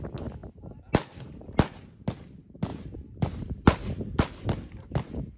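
A string of about ten sharp gunshots, roughly two a second, starting nearly a second in, fired by a competitor shooting a practical shooting stage.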